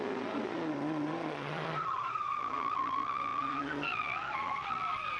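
Race car engine note dropping as the driver lifts, then tyres squealing hard through a corner. The squeal wavers, more squeals overlap about four seconds in, and one slides down in pitch near the end.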